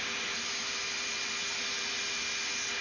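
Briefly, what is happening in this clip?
Builders Automation 5-axis CNC stair router's 7-horsepower spindle routing a stair profile in a wooden board, a steady machine noise with a high whine.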